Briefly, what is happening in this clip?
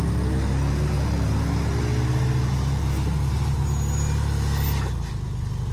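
Lifted third-generation Toyota 4Runner's engine working under load as it crawls over concrete culvert pipes.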